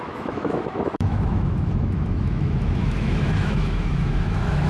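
Car driving, heard from inside: irregular wind buffeting on the microphone at an open side window, then, after a sudden click about a second in, a steady low drone of engine and road noise.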